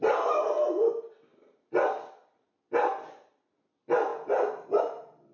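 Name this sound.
dog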